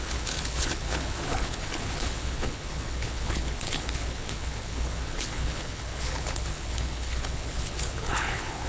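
Soft plastic rustling and scattered light clicks as a trading card is handled and slid into a clear plastic card sleeve, over a low steady hum.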